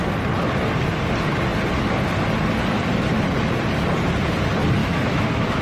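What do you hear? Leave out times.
Rounded river cobblestones sliding down a heaped cargo and pouring into the conveyor trough of a barge's hold: a steady, dense clatter of rock flow during unloading.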